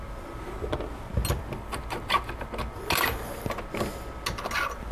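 Metal parts of an airsoft M4's front barrel assembly being handled and slid apart: scattered light clicks and rattles, with one louder knock about three seconds in.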